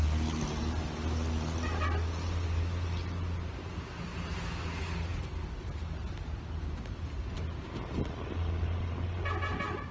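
A motor vehicle's engine running steadily with a low hum that eases off in the middle and comes back up near the end.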